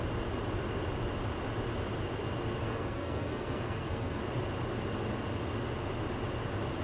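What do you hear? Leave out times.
Steady noise inside a car cabin driving slowly through snow: engine and tyres, with the heater fan blowing on full defrost.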